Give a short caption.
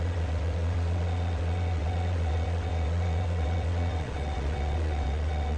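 Single-engine light aircraft's piston engine and propeller droning steadily inside the cockpit.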